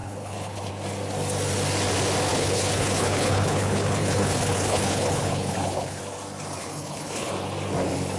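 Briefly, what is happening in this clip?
Tornado electric fodder crusher (drabilka) grinding straw fed by hand into its hopper. A steady motor hum sits under a loud rushing grind that swells while straw is going in and eases briefly several times between armfuls.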